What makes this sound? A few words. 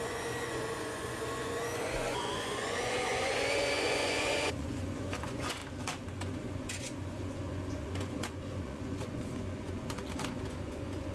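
kitchen appliance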